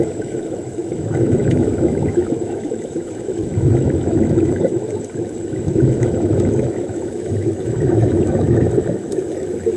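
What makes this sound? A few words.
underwater bubbling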